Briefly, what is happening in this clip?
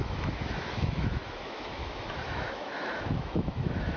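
Gusty lake breeze buffeting the camera microphone: an irregular low rumble with a steady hiss.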